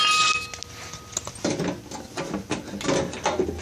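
A sharp metallic clink right at the start that rings on for about a second, followed by faint handling noises and small clicks and knocks.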